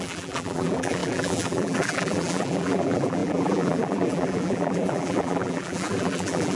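Wind rushing over the microphone of a camera on a mountain bike riding fast down a dirt trail, mixed with tyre noise and scattered clicks and rattles from the bike.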